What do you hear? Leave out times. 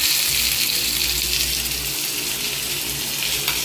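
Quail pieces sizzling steadily as they fry in a pan, with a few light clicks, growing slowly quieter.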